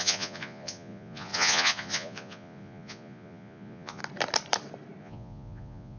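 Clear plastic packaging of a pack of red cedar blocks crinkling as it is handled, in three spells of crackling a couple of seconds apart.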